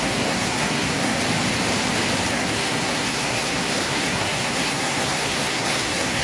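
Heavy rain pouring down onto a wet street: a dense, steady hiss that neither builds nor fades.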